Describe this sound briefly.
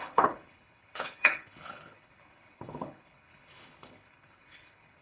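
Wooden blocks pulled from under a jacked-up car and set down on a concrete floor, with clinks of metal tools: irregular knocks and clatters.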